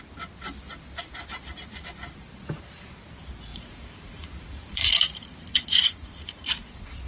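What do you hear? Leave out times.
Steel plane iron and cap iron being handled and set onto a hand plane's frog: a run of faint rapid ticks.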